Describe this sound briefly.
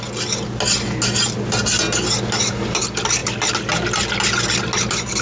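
Wire whisk beating cream and milk in a stainless steel saucepan: quick, irregular clinks and scrapes of the wires against the pan's sides and bottom, with the liquid sloshing, as cinnamon is whisked in.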